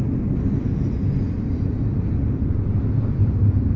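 Freight train of tank cars rolling past, making a steady low rumble.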